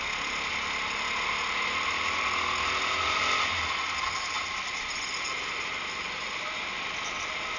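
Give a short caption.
Racing kart engines at race pace, heard from the driver's seat, rising and falling in pitch and loudness through the laps.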